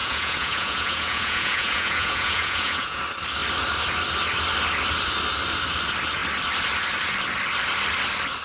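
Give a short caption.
A racing kart engine running under load, its note rising and falling with the throttle, under a steady loud rush of wind noise on the helmet-mounted microphone.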